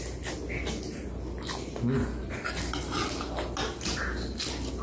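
Metal fork clinking and scraping on a plate while eating noodles, with many short clicks. A brief louder low sound about two seconds in, over a steady low hum.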